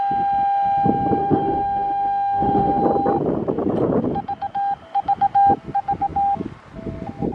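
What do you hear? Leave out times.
2.4 GHz amateur radio beacon received in FM on an Icom IC-905 transceiver, heard through its speaker as a single tone.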